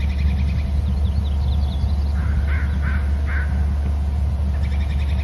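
Wild birds calling over a steady low hum: a rapid run of high notes, a few short rising notes, then three short, lower calls in the middle, and another rapid run of high notes near the end.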